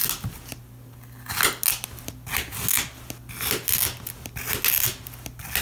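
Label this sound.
sand crunching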